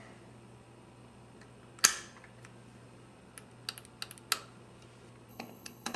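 A sharp metallic click about two seconds in as the pressure-plate lever of a Bolex D8L 8mm film camera is flipped open, followed by two groups of lighter clicks and taps as the camera is handled and a screwdriver is set on the screw.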